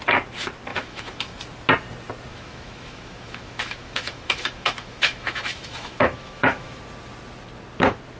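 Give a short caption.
Tarot cards being shuffled by hand.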